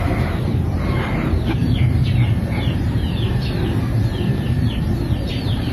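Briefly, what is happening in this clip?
Chickens and other birds calling in the background, with many quick high chirps throughout, over a low steady hum.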